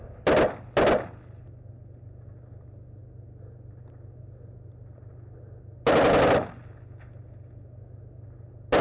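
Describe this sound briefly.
Close-range automatic gunfire.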